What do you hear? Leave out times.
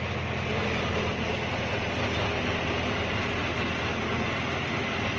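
John Deere 5310 tractor's three-cylinder diesel engine running steadily at about 1700 rpm, pulling a rotary tiller through the soil.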